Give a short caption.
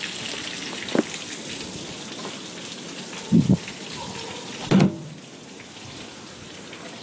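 Water from a garden hose splashing and hissing around an outboard motor's lower unit, with no engine running.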